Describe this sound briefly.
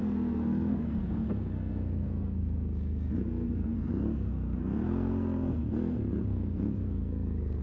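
Can-Am ATV engine running steadily at a cruising pace, with tyre and wind noise underneath.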